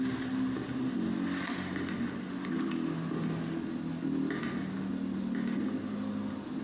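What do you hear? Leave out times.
Movie soundtrack played back from a TV.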